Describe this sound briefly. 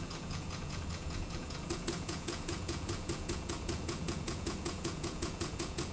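Model Ringbom Stirling engine running on residual heat after its burner has been taken off.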